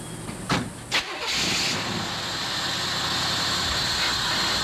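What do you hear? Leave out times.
Chevrolet V8 in a Suzuki Samurai conversion: two sharp knocks.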